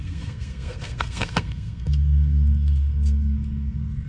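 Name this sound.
knife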